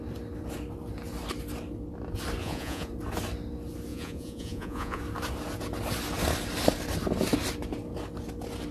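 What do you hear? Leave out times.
Sheets of Japanese kneaded paper (momigami) being handled and lifted, giving faint, soft crinkling and rustling.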